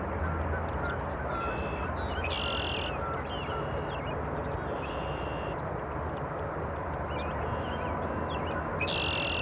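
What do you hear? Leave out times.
Birds calling in a field.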